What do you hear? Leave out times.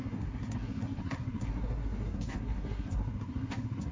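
Small motorboat engine running steadily underway, with a fast, even pulse.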